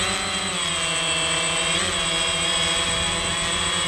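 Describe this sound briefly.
DJI Phantom quadcopter's four motors and propellers whining loudly, heard from on board the drone.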